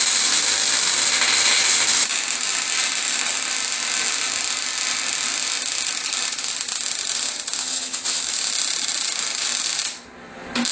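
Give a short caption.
Electric welding arc crackling and sizzling as it fuses steel tubing.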